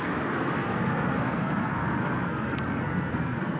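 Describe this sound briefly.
Four-engine turboprop transport plane of the C-130 Hercules type, its engines running at high power on the runway.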